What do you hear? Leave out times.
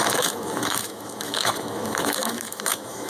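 Sticky slime squeezed and pulled in the hands, popping and crackling.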